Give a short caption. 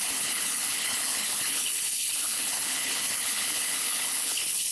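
Airless paint spray gun spraying paint onto a brick wall.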